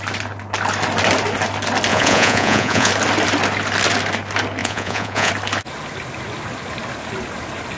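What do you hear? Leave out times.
Water trickling and splashing steadily down a small rock waterfall into a garden koi pond.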